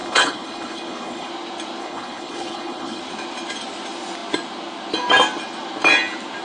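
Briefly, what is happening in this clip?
Sharp metallic clinks and knocks of steel bars being struck with a hammer and handled.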